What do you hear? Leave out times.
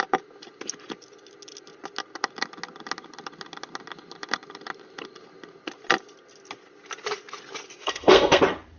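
Scattered clicks, knocks and rattles of hard plastic housing parts and small tools being handled on a workbench while a robotic pool cleaner's swivel cable unit is reassembled, over a faint steady hum.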